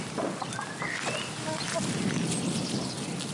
Sonniger Ostersonntag, Hühner gackern zufrieden, im Hintergrund ein Pony, das polternde Geräusche verursacht.
Sony D100 mit UsiPro-Mikros.
Niedersachsen, Deutschland, 17 April 2022, 17:00